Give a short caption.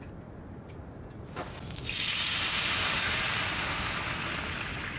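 Water poured onto a hot cast-iron griddle coated in pork grease, hissing loudly as it hits the metal and boils.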